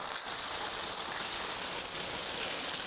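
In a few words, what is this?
plastic bag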